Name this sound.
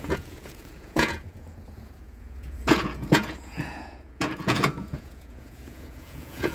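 kitchenware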